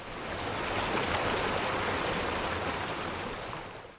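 Rushing noise of running water, like a stream, swelling over the first second, holding steady, and fading away near the end.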